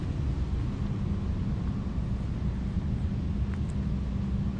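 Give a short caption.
Steady low outdoor rumble with a constant low hum under it.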